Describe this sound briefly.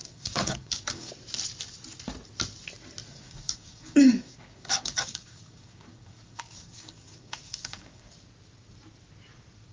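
Sheer lace ruffle ribbon rustling and crinkling in bursts as it is pressed and wound around a mirror's edge with a hot glue gun, with scattered light clicks and taps.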